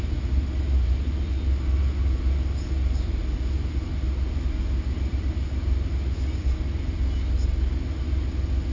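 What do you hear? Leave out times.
Car engine idling, heard from inside the stationary car: a steady low rumble that holds even throughout.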